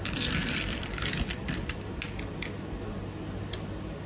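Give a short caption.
Ice cubes clinking and rattling against a glass as black iced coffee is stirred.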